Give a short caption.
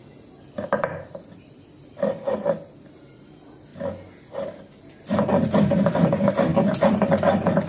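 Stone grinding pin rubbed back and forth on a flat stone slab (sil-batta), grinding wet spice paste.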